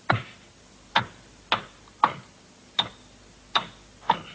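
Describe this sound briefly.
Hammer striking a chisel, chipping at a tunnel face: about ten sharp knocks, irregularly spaced, some in quick pairs.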